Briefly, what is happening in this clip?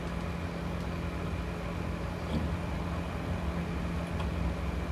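Steady low mechanical hum of a running motor, with a few faint clicks as the wooden mandolin top is pressed and aligned on its sides in the mould.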